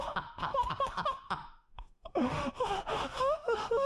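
Two men laughing hard into close microphones: quick bursts of laughter, a brief pause for breath about halfway, then gasping, wheezy laughter that rises back up.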